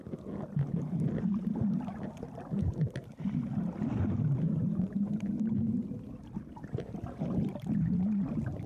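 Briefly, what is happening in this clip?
Muffled underwater sound from a submerged camera: a low, wavering rumble of moving water and bubbles as a swimmer moves close by, with scattered sharp clicks.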